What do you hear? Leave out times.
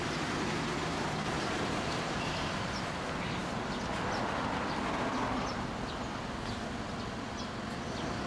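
A 2015 Yamaha XJR400R3's air-cooled inline-four idling steadily through its aluminium silencer.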